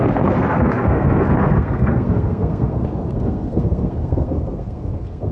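Thunder rumbling and crackling in the long tail of a thunderclap, slowly dying away.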